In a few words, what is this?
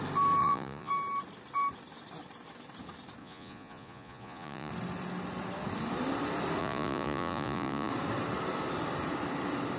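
dump truck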